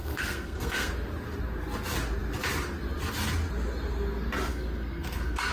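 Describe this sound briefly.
Kitchen work sounds: scattered sharp knocks of utensils.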